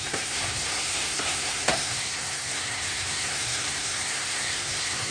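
Pasta and vegetables sizzling in a frying pan on a gas flame while a metal spatula stirs them, with a steady hiss. The spatula knocks once on the pan about one and a half seconds in.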